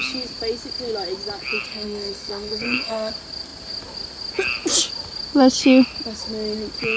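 Crickets chirring at night in a steady, faint high trill, with short pitched sounds coming and going now and then.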